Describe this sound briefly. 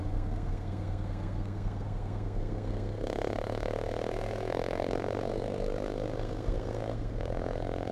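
Harley-Davidson Street Bob's V-twin engine under way on a ride.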